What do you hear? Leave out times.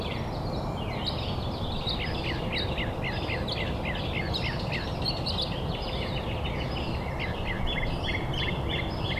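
Small birds chirping and chattering in quick, repeated short notes, over steady low background noise.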